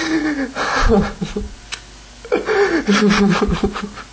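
A man's wordless vocal sounds in three or four short bursts with pauses between, breathy and laugh-like rather than words.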